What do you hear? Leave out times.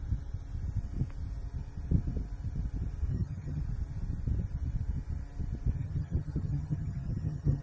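Small battery-powered handheld misting fan running, its airflow buffeting the microphone as a steady low rumble.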